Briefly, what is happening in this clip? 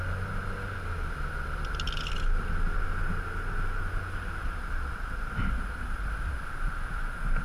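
Wind rumbling on a helmet camera's microphone high on a building face, under a steady high hum.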